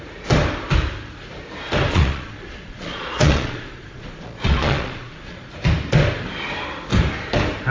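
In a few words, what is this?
footsteps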